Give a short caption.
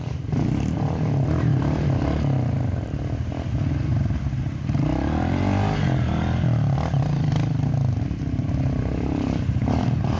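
Off-road motorcycle engines revving hard up close, the revs rising and falling as dirt bikes climb a muddy bank.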